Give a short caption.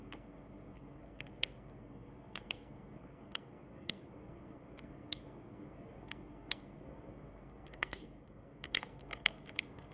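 Tactile push-button switches under the blue plastic caps of a 3x4 analog keypad module clicking as the keys are pressed one at a time.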